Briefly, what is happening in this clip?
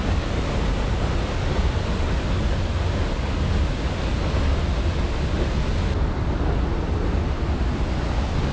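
Large waterfall plunging onto rocks: a steady, loud rush of falling water, heaviest in the low end, its character shifting slightly a few times.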